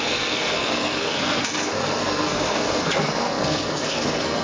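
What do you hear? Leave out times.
Traub A25 automatic lathe running, a steady machining noise.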